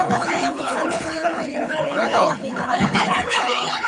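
Several people talking at once, overlapping chatter of a small group.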